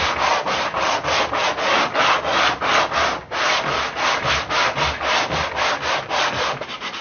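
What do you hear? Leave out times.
Hand sanding of a fiberglass boat with a sanding block: a rasping rub in quick back-and-forth strokes.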